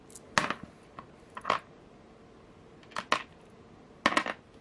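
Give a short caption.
Small metal beads clicking as they are set down one by one on a hard work surface: a handful of short, sharp clicks, some in quick pairs, with quiet gaps between.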